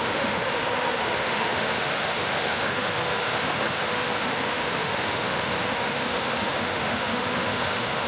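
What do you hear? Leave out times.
Caterpillar D6C crawler dozer's diesel engine working under load as the blade pushes dirt. A high whine runs over it, and the engine note dips and rises a few times.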